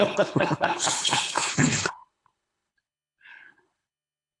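Men laughing in short bursts over a video call for about two seconds, then near silence.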